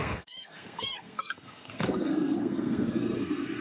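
A few short, high squeaky calls that rise and fall, then a loud, muffled rush of water and bubbles from a phone recording underwater in a pool, starting about halfway through.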